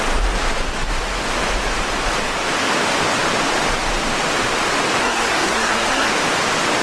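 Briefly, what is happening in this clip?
River rapids rushing over rocks: a steady, dense rush of water.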